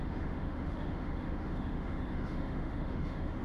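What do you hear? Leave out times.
Mercedes-Benz Citaro G C2 articulated bus's rear-mounted engine idling steadily at a stop, with an even low hum.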